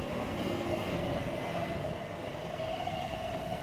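TfL Rail Class 345 electric train pulling away, its traction motors giving a steady whine that rises slowly in pitch as it gathers speed, over wheel and rail rumble.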